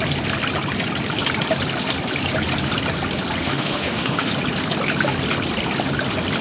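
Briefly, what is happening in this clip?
Small stone garden waterfall trickling and splashing steadily into a pond.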